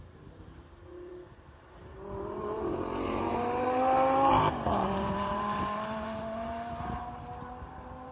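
A Lamborghini sports car passing at speed on a race track: its engine note climbs as it approaches, peaks about four and a half seconds in, drops in pitch as it goes by, then fades as it pulls away.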